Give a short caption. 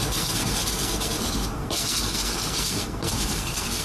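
Black chalk pastel stick scratching and rubbing across pastel paper in repeated short strokes, with a few light knocks of the stick against the paper.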